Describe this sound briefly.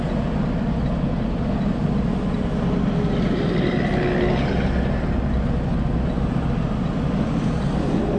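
Semi truck's diesel engine running steadily at low revs, heard from inside the cab while the rig backs slowly.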